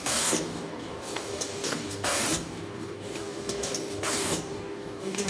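Automatic paper dona plate making machine running and pressing bowls in a steady cycle: a short rushing burst about every two seconds, with quick mechanical clicks and a steady hum in between.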